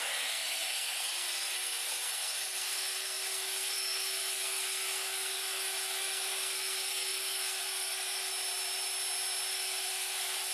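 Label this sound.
router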